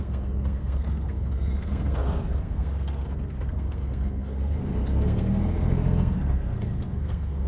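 Inside a small Chevrolet Beat hatchback on the move: a steady low engine and road rumble heard from the cabin. The engine note briefly rises and falls about halfway through.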